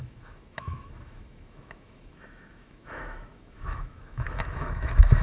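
Small knocks and rustles, then from about four and a half seconds in a dirt bike engine running as a steady rough low rumble.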